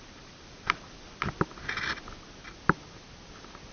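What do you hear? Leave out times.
Sparse clicks, knocks and brief rustles from a Wayfarer sailing dinghy's fittings and rigging while under sail.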